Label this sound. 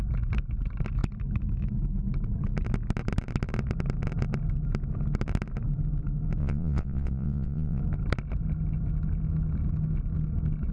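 vehicle engine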